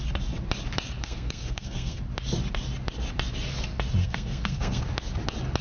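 Chalk writing on a blackboard: a faint, quick run of taps and scrapes as a word is written out stroke by stroke.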